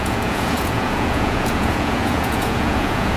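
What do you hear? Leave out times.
Steady background rumble and hiss.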